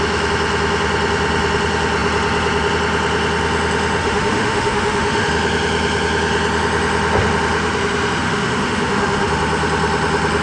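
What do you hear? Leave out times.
Ford F550 Super Duty's 6.0-litre V8 turbo diesel running steadily at idle while the truck's hydraulic aerial boom lifts the bucket.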